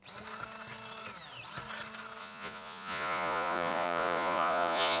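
Handheld immersion blender switched on and whirring in a steel bowl of eggs, sugar and oil. Its pitch drops about a second in before it picks up again, and from about three seconds in it churns louder as it blends the liquid batter.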